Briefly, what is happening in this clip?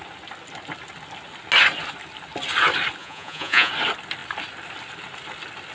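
Onion, carrot and radish slices sizzling faintly in a pan of sauce, while a utensil stirs them with scattered short scrapes and knocks against the pan.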